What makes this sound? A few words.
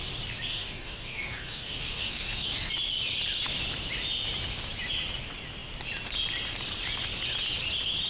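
animal chorus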